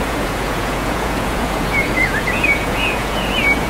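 A steady hiss of background noise with a few short, wavering bird chirps in the second half.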